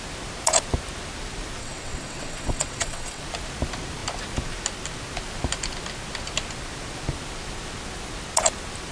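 Computer mouse clicks, each a quick double snap of press and release: one about half a second in and two close together near the end. In between come faint, scattered keyboard key taps as a web address is typed.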